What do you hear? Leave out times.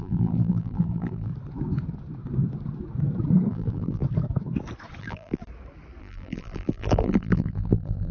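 Muffled underwater noise picked up by a submerged phone's microphone while snorkelling: a low, uneven rumble of moving water with gurgling and scattered clicks.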